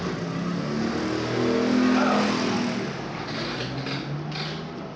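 Engine of a passing motor vehicle, swelling to its loudest about two seconds in and then fading, with a short click near the end.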